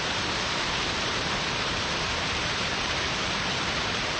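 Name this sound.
flowing water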